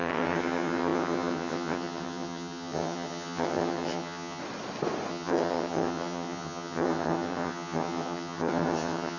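Two handheld shooting-star sparklers burning with a steady hiss, broken by irregular sharp crackling pops every half second or so.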